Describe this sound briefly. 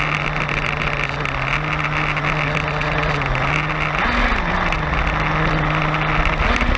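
Radio-controlled monster truck's motor running as it drives, its pitch rising and falling several times as the truck speeds up and slows, over a steady rushing noise.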